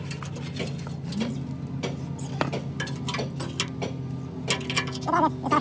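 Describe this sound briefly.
Hand scraping and scrubbing inside the rusty steel tank frame of a dozer radiator with a brush and a wire rod: a run of irregular scratchy clicks over a steady background hum.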